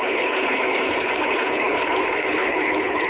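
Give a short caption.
G-scale model trains running on garden track: a steady mechanical rattle of wheels and motors with fine ticking.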